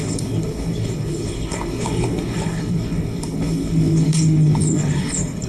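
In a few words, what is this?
hand tools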